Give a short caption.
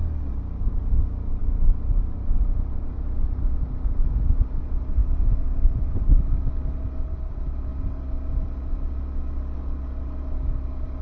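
Single-cylinder engine of a Honda CBF125R motorcycle running at a steady cruise while riding, under heavy wind rumble on the microphone.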